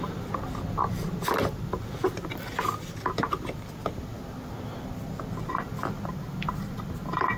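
Scattered light taps, clicks and crunches of small rocks and grit on a miniature RC crawler course, with the sharpest crunch about one and a half seconds in and a few more near the end.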